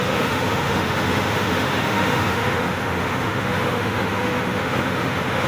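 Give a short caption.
Sonalika DI-50 RX tractor's diesel engine running steadily at an even speed, heard from the driver's seat.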